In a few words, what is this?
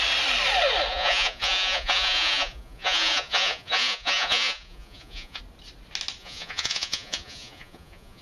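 cordless drill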